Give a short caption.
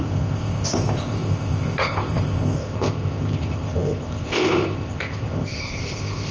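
Plates and utensils being handled on a table: a handful of scattered clinks and knocks.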